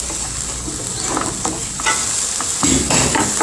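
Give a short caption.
Chopped onion and garlic sizzling in olive oil in a nonstick frying pan.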